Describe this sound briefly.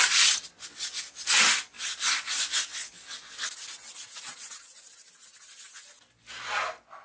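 Cloth rubbed by hand over a bare pine board in quick back-and-forth strokes.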